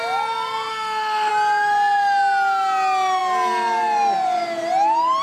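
Fire engine siren wailing in a slow rise and fall, climbing again near the end, over a second steady siren tone that slowly sinks in pitch.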